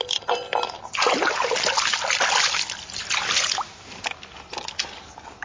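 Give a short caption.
A few light, hard clinks with a short ringing tone.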